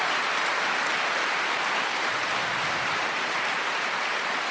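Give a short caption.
Large audience applauding steadily, a dense even clapping.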